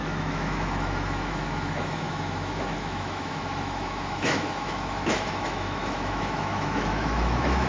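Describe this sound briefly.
A coupled pair of SNCF X 76500 (AGC) diesel multiple units pulling out of the platform. Their diesel engines grow louder to a deep rumble as the train gathers speed past.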